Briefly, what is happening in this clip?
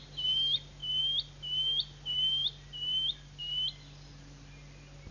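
Shining cuckoo (shining bronze-cuckoo) calling.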